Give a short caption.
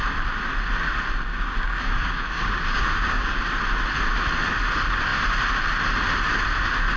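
Steady rushing noise of a sled running down a snow-covered toboggan run, its runners hissing on the snow over a low rumble, with wind on the microphone.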